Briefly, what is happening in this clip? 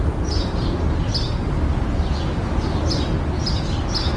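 Small birds chirping faintly in quick repeated clusters of short high notes, over a low steady background hum.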